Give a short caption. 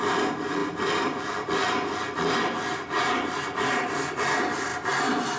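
Japanese backsaw cutting a dovetail into a board end.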